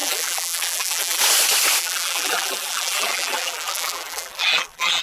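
Splashing and rustling in water and reeds, fading over a few seconds, with two short louder splashes near the end. This is a hunting dog wading out through the reeds to retrieve a shot duck.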